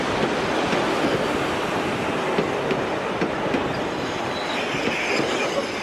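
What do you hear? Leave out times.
Steam-hauled passenger train rolling past close by.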